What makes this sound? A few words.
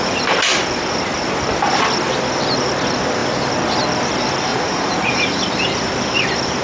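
footsteps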